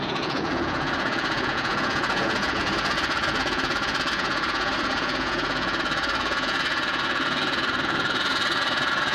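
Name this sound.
rocket motor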